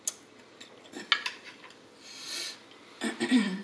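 Eating sounds at close range: a few light clicks of a metal fork on a plate and wet mouth crackles of chewing, with a soft breath midway. Near the end comes a short low throaty mouth sound, the loudest part.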